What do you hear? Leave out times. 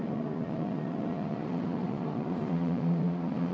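Scania K280UB bus heard from inside the cabin: its rear-mounted 9-litre five-cylinder turbo diesel running under way, the drone rising and falling in pitch as the bus speeds up and slows through the ZF EcoLife automatic gearbox. Occasional knocks and rattles from the body.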